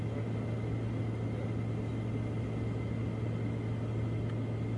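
Aircraft heard from inside the cockpit in flight: a steady, constant low engine hum under a wash of airflow noise, with a faint steady high whine.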